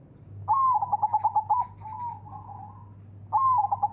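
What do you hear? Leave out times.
Zebra dove (perkutut) cooing.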